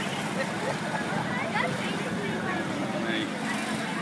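Small engine of an amusement-park track ride car running steadily as the car drives along its guide rail, with scattered voices of people nearby.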